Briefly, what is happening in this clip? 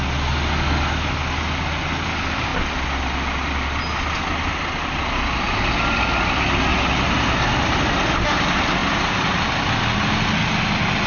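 Diesel engines of heavy fire trucks running as they pull away down the street one after another.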